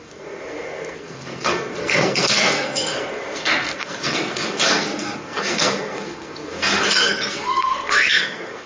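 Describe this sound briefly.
Green-naped lorikeet calling in short, scattered bursts of harsh screeches and chirps, some sliding up or down in pitch, with clinks and rattles of its wire cage as it climbs.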